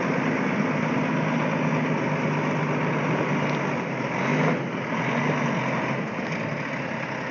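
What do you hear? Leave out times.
Caterpillar C13 inline-six diesel in a Kenworth T800 semi tractor, running as the truck drives slowly.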